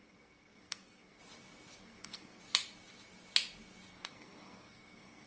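A few faint, irregular sharp clicks of a small screwdriver and tiny screws as the screws holding the aperture ring's retaining plate are taken out of an AF Nikkor 50mm f/1.4D lens, the loudest two about two and a half and three and a half seconds in.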